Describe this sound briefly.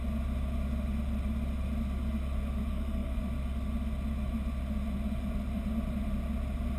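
Robin DR400 light aircraft's piston engine and propeller running steadily at approach power, heard from inside the cockpit.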